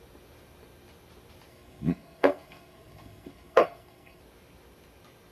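Someone sipping chicken-and-daikon broth straight from a lacquered soup bowl. There are three short slurps between about one and a half and three and a half seconds in, with only quiet room noise around them.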